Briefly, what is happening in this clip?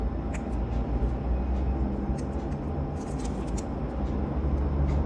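Steel nail nippers snipping at the edge of a toenail.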